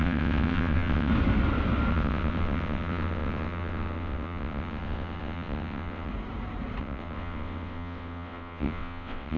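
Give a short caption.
Triumph Tiger Explorer's three-cylinder engine under way on the road, with wind rushing over the bike-mounted microphone.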